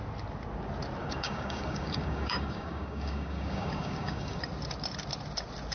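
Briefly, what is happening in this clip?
Scattered sharp metallic clicks and clinks of a hand socket tool working the thread-insert installer out of a motorcycle spark plug hole, over a low steady rumble.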